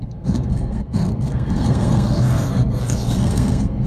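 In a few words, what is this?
sharpening stone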